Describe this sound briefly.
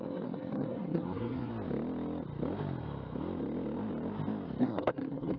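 Dirt bike engine revving up and down as it is ridden hard off-road.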